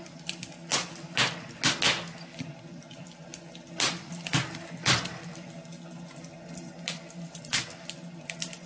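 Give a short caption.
Wood fire of burning logs crackling, with irregular sharp pops and snaps, a few of them much louder than the rest. A faint steady low hum runs underneath.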